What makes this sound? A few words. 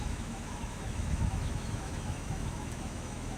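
vehicle engine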